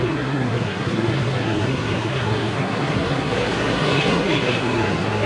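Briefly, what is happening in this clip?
Steady road traffic noise from a busy street.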